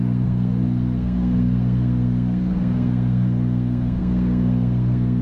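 Twin-engine Cessna 310's piston engines and propellers droning steadily at climb power, heard inside the cabin. There is a slight slow wobble in the drone about every second and a half.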